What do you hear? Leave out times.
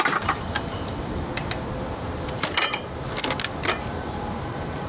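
Steel Gen-Y gooseneck pin box being handled and tipped on a wooden pallet, with scattered metal clinks and knocks, over a steady low rumble.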